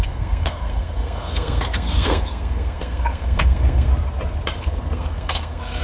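Raw green mango being chewed close up: a scatter of sharp, crisp crunches over a steady low rumble.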